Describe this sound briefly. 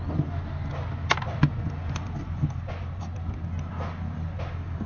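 A few sharp metal clicks and taps, spread out with long gaps, from a steel rod or punch worked against an alternator's end housing.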